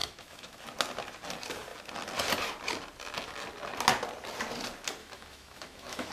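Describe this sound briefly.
A cardboard box and its inner packaging tray being opened and handled: irregular rustling and scraping with sharp knocks.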